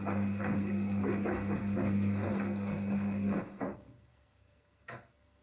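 Daewoo DWD-FT1013 front-loading washing machine tumbling its drum on the rinse: a steady motor hum under rhythmic sloshing of the water, two or three splashes a second. The drum stops about three and a half seconds in, and one short knock follows a second later.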